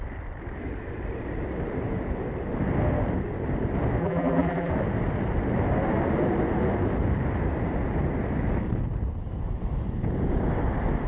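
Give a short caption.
Wind noise from the airflow of a tandem paraglider in flight, rushing and buffeting over the camera microphone. It is loud and steady.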